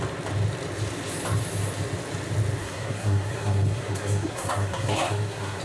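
A flat metal spatula stirring and scraping a thick masala of fried onion, tomato and ground spices around a metal kadai, with a few clearer scrapes against the pan about three and a half to four and a half seconds in. A low steady hum runs underneath.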